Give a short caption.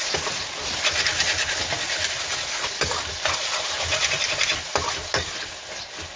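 Ridge gourd (turai) curry sizzling in a metal kadai while a metal spatula stirs it, scraping and clicking against the pan.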